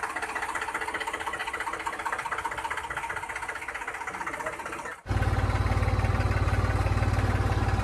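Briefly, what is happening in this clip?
Tractor engine sound running steadily in several short stretches, each cut off abruptly.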